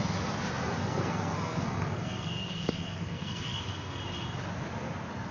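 John Deere tractor's diesel engine idling steadily, with a thin high whistle-like tone for about two seconds midway.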